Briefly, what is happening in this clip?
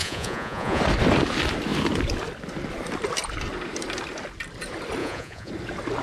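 Small waves lapping at a lakeshore, with wind on the microphone. Irregular knocks and rustles from handling a fishing rod and reel break through it.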